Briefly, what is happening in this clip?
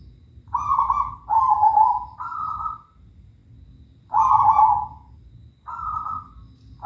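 Zebra doves (perkutut) cooing in turn, answering one another.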